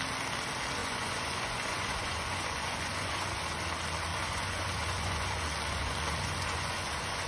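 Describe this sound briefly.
Ground beef and diced onion sizzling steadily in a frying pan as their moisture cooks off.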